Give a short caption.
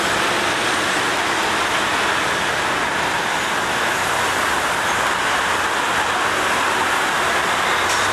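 Steady road traffic noise from cars on a wide city street.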